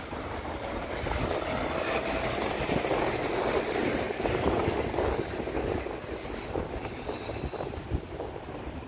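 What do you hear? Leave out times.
Town-street noise.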